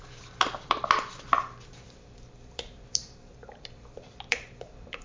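Scattered light clicks and taps of a silicone spatula and small cup against plastic pitchers while colorant is stirred into cold process soap batter.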